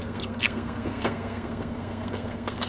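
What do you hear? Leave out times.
Close-up eating sounds of people eating fried fish and rice by hand: soft chewing and lip smacking with scattered small clicks and crunches.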